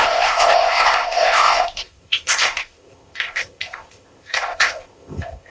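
A coloured pencil being sharpened: a continuous scraping for about two seconds, then a few short scrapes.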